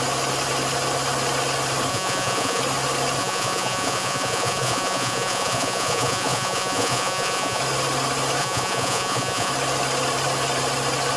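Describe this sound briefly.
Combine harvester's diesel engine running steadily at working speed, with a constant hum and a dense mechanical hiss that holds even throughout.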